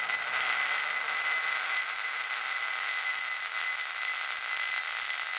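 Steel ball spinning around a glass bowl on a pulse-driven Rodin toroid coil, rolling against the glass with a continuous ringing whir that swells and fades a little, over a steady high-pitched whine.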